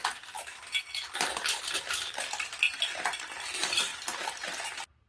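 Marbles rolling and clattering through a plastic marble run's tubes, funnels and bowls: a dense stream of quick clicks and rattles that cuts off suddenly about four and a half seconds in.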